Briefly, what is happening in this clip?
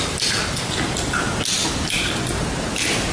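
Eating sounds: irregular sharp clicks, smacks and crinkles from handling and chewing a lettuce wrap with shrimp and pork, over a steady hiss.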